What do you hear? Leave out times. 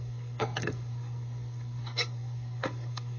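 A few short clicks and clinks of serving tongs and forks on dishes as salad is served and eaten.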